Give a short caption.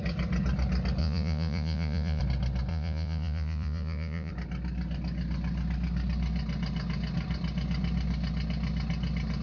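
1985 Chevrolet Monte Carlo SS's V8 engine idling steadily, a loud low exhaust rumble with an even pulse.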